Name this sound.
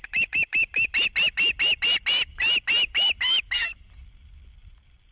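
osprey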